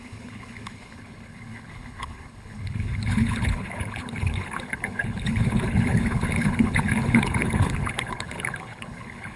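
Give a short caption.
Underwater, a scuba diver's regulator venting exhaled bubbles.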